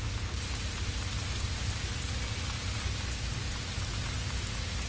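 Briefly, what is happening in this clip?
Heavy rain pouring steadily against windows.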